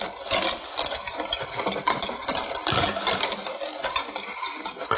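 Wire whisk stirring thick polenta in a stainless steel pot, a run of irregular clicks and scrapes as the wires knock against the pot, working in freshly added grated parmesan.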